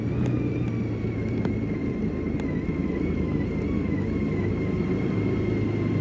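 BMW K1600 GT's inline-six engine running at low speed as the motorcycle rolls slowly over cobblestones: a steady low rumble with a faint, thin whine above it.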